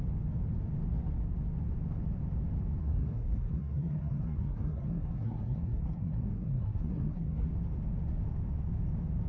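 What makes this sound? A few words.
truck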